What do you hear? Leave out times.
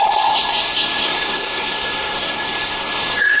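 Reconstructed New Zealand bush birdsong. Small songbirds give high trills and ticking notes throughout.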